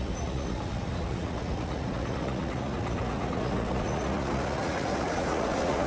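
Class 03 diesel shunter (Gardner 8L3 diesel) train running slowly: a steady engine rumble mixed with wheel-on-rail noise, growing a little louder near the end.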